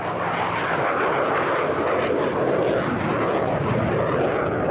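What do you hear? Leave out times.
Display aircraft in flight.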